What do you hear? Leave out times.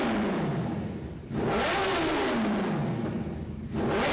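Yamaha FZ1's 998 cc inline-four engine, really loud, revved in sharp throttle blips while standing still.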